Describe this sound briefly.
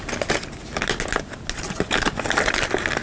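Crinkly plastic Lego minifigure blind-bag packets being cut open with scissors and torn and pulled apart by hand.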